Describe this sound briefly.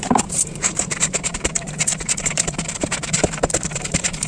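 Blue silicone spatula scraping and stirring ground biscuit crumbs in a plastic bowl: a rapid run of small scrapes and clicks.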